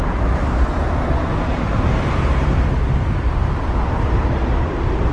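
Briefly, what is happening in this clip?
Road traffic beside a cycle path: cars and a bus passing.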